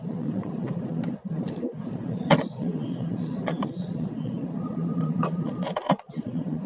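A few short clicks and taps, the loudest about two and a half seconds in, over a low steady hum, with a faint thin tone held for about a second past the middle.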